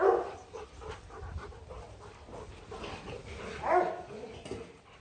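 Rottweilers panting, with louder breaths at the start, just after, and about three and a half seconds in.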